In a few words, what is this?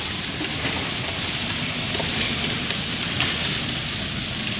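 power drill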